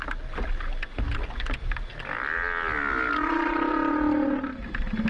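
Humpback whale calling underwater: about halfway through, a call with several tones held for about two seconds, then a rising upsweep near the end. Scattered clicks and crackles come before the call.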